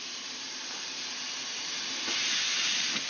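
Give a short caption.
Compressed air hissing steadily from the shop air system.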